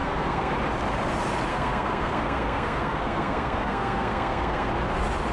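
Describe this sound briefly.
Steady rumble and roar of jet engines from cargo airliners taxiing at low power, with a faint whine.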